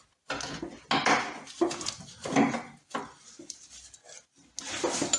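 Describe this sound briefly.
Metal clinks and knocks of a steel bolt being worked through a Fiat Panda's rear suspension arm and its mounting bracket. The knocks are irregular.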